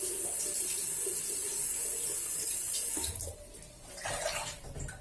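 Water running from a tap into a sink, a safety razor rinsed under it, with a steady hiss that stops about three and a half seconds in. A few brief handling noises follow.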